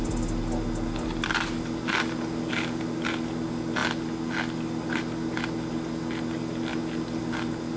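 A person chewing a crunchy chip, about two crunches a second, growing fainter as it is eaten, over a steady low hum.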